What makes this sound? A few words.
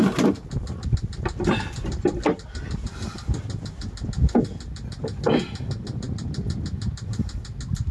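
boat engine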